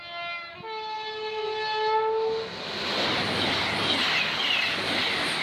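Train horn sounding two tones, a short lower note and then a higher one held for about two seconds, as a fast passenger train approaches. The train then passes close by at speed with a loud, steady rush of wheels and air.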